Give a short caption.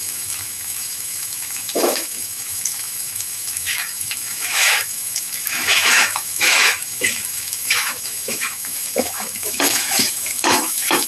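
Spatula stirring and scraping clam meat and ground spices around a pan in quick, irregular strokes, over a faint frying sizzle.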